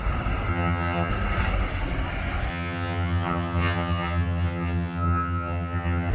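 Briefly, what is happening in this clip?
Vintage Milan tram rolling along street rails over cobbles: a steady low rumble with a faint wheel squeal at times.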